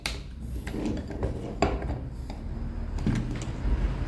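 Diecast metal scale model wheel loaders handled on a tabletop: small clicks and rubbing as the stiff bucket lift arms are worked by hand, with a sharp click about a quarter second in and another near two seconds.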